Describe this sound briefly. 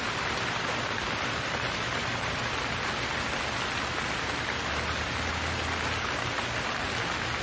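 Steady hiss of falling rain, with a faint low hum underneath.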